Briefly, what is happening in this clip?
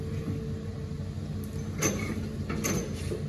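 Hitachi ZAXIS 210F amphibious excavator's diesel engine and hydraulics running steadily under digging load, with a faint steady whine.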